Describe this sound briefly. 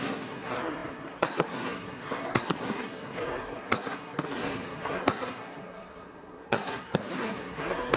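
Krudtkongen 'Skagen' consumer firework battery firing shot after shot.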